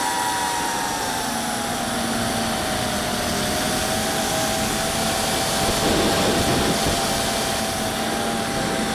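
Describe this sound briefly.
The four brushless motors and propellers of a ZMR 250 mini racing quadcopter whine, heard from the onboard camera.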